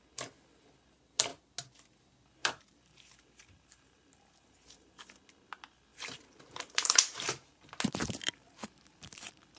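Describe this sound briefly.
Thick, glossy slime being poked, pressed and stretched by fingers, giving a string of sharp bubble pops and sticky clicks at irregular intervals.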